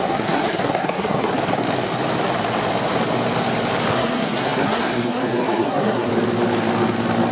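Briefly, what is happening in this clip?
Mil Mi-24P helicopter flying low.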